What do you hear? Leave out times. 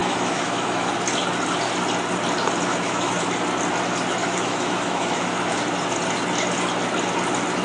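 Steady hiss with a faint low hum underneath, unchanging throughout.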